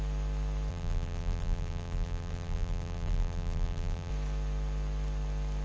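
Steady electrical mains hum with many overtones, unchanging throughout.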